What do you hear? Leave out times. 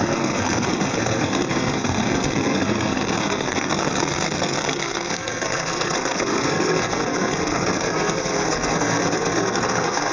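Automatic car wash heard from inside the car: water spray and rotating brushes pounding on the body and windows in a dense, rapid, steady rush.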